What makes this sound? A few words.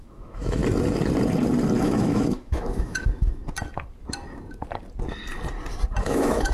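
slurping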